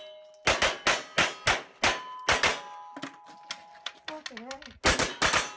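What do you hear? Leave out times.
Strings of rapid gunshots from a handgun, with steel targets ringing after the hits.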